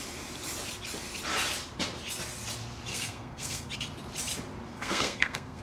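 Aerosol can of Weld-Aid anti-spatter sprayed onto a welding positioner's steel chuck in a series of short hissing bursts.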